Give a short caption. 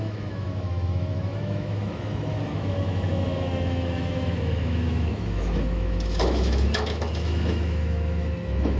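Diesel engines of a Case wheel loader and a Loadmaster rear-loader garbage truck running, the engine pitch rising and falling as the loader works.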